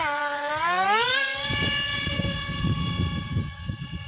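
Brushless electric motor and propeller of a hand-made styrofoam RC jet model running up to full throttle: a whine that rises, dips and climbs again in the first second and a half, then holds a steady high pitch as the plane flies.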